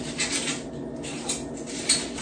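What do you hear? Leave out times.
Soft, faint rustling and rubbing of ripe bananas being peeled by hand, over a steady low hum.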